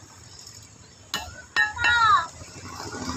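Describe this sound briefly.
Butcher's cleaver chopping beef on a wooden log block: four sharp chops at uneven intervals.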